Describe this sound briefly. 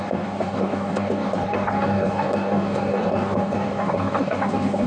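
AIHO VC-4 commercial vegetable slicer running steadily, its electric motor humming and its cutting disc spinning. Three sharp knocks stand out.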